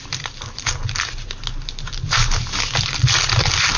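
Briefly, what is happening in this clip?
Foil trading-card pack wrapper being torn open and crinkled by hand.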